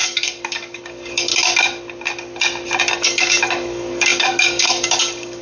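Welsh corgi licking an empty plastic food bowl, the bowl clattering in irregular runs of quick clicks and knocks, over a steady low hum.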